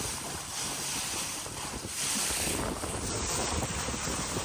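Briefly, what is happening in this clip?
Boat running at speed over choppy water: wind buffeting the microphone and water rushing and splashing along the hull, over the low steady drone of the boat's motor.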